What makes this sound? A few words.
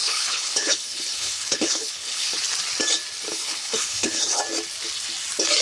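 frying pan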